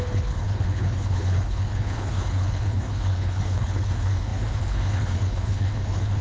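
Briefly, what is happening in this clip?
Steady low rumble of airflow and engines inside a Boeing 737-800 cockpit on approach. In the first moment, the tail of a chime tone fades out.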